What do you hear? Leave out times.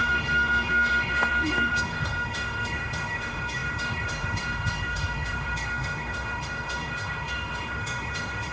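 A train running, with a steady high whine over a low rumble.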